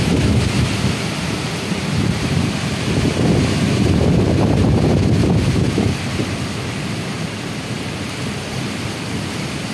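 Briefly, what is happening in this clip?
Nor'wester storm: strong gusty wind tearing through trees, with rain hissing steadily.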